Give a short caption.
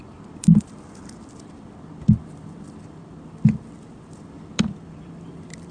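A flat razor blade slicing through a bar of soap.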